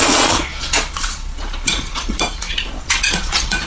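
Chopsticks clicking and scraping against a ceramic noodle bowl while eating, a string of light clinks that grows busier in the second half, after a short burst of noise at the start.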